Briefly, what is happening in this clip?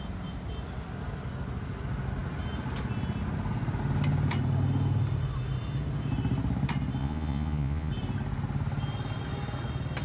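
Road traffic rumbling past.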